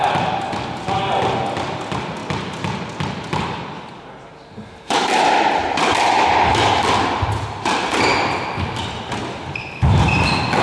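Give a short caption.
Squash rally.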